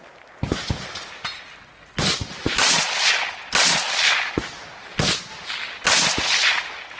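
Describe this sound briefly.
Semi-automatic rifle fired in quick pairs and short strings of shots, each shot with a short echo.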